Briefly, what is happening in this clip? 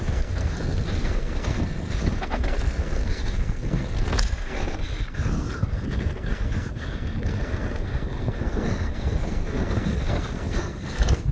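Mountain bike ridden fast down a rooty downhill trail: steady wind rushing over the microphone, with frequent knocks and rattles as the bike hits roots and bumps.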